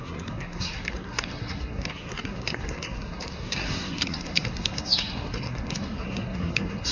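Two cats chewing wet cat food chunks close up: many quick, wet clicking and smacking bites.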